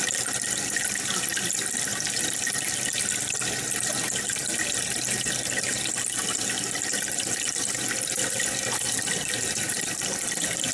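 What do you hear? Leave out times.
Aquarium water bubbling and trickling steadily, with many small bubble ticks, from the tank's air bubbler and filter.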